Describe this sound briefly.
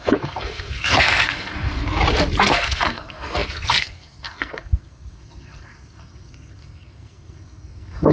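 Muddy water splashing and sloshing as it is scooped up and poured out of a metal basin into a shallow puddle. The splashes come in a run of bursts.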